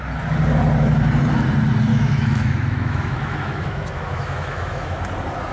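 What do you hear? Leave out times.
A motor vehicle's engine going by.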